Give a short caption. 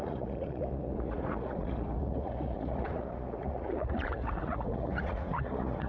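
Sea water sloshing and splashing around a kayak being paddled in the surf.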